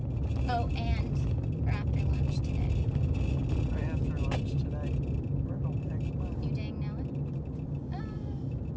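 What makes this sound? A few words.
car interior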